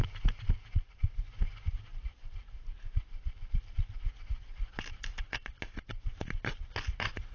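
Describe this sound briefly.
Handling noise from a GoPro mounted on a walking dog: irregular knocks and rubbing as the dog moves, with the metal leash clip on its harness rattling.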